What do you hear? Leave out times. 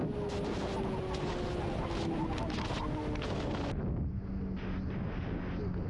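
Sportbike engine running hard at highway speed with heavy wind noise on the helmet microphone.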